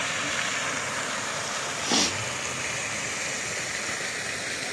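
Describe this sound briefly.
Steady hiss of water from a pond's spray fountain falling back onto the surface.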